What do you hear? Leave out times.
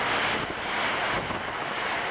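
Amtrak passenger train with stainless-steel coaches passing a station platform at high speed.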